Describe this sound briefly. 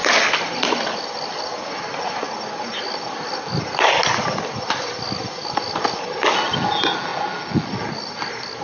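Baseballs smacking into leather gloves during catch between pitchers.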